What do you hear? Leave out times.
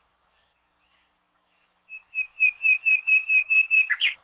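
A songbird chirping in three bursts of quick, repeated high notes, with pauses between them.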